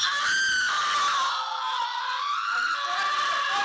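A person screaming: one long, loud, high-pitched scream that wavers slightly in pitch.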